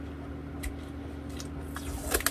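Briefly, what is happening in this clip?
Workbench handling noise while fretboard conditioner is worked into a bass guitar's fretboard by hand and with a cloth.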